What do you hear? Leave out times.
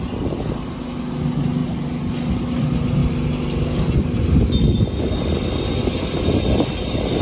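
Steady low hum of a machine running.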